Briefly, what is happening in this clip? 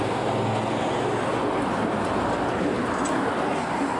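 Escalator running with steady clattering from its steps, mixed with loud city street noise.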